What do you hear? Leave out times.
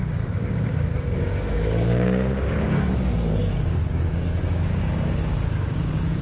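A road vehicle's engine running while on the move, with steady road and wind noise.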